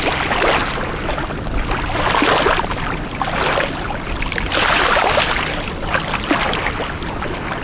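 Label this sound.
sea waves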